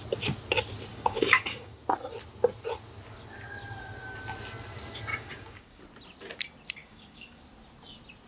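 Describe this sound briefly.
A metal spoon scraping and tapping against a wooden mortar as it scoops crumbly ground walnut filling into an enamel bowl: a quick run of small scrapes and clicks.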